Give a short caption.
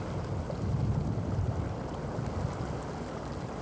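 Seaside ambience: water washing against shoreline rocks with wind, over a faint, steady low hum of distant ship engines.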